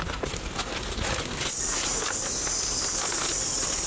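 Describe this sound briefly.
Light clicks and knocks of bamboo poles being handled and tied.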